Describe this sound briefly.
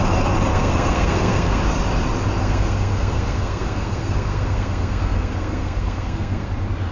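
Third-class train of Thailand's Eastern Line running along the track, a steady low rumble and rattle heard from aboard.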